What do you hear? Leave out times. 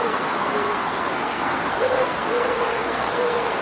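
A dove cooing: a series of short, soft, low coos, some in quick pairs, over a faint steady hiss.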